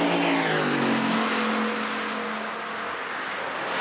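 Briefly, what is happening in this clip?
Audi R8 sports cars passing at speed, their engine notes sweeping and stepping down in pitch as each car goes by.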